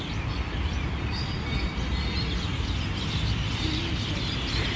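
Steady outdoor background noise: a low rumble with a hiss over it, and a few faint bird chirps.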